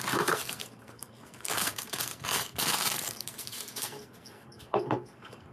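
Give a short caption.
Clear plastic wrap around a power supply's cable bundle crinkling as gloved hands handle it and pull it off, in about six short bursts.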